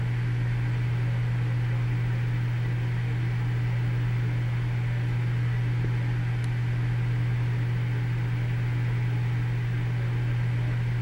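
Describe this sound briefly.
A steady low mechanical hum with an even hiss behind it, unchanging throughout.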